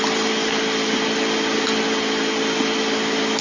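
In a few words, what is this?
computer mouse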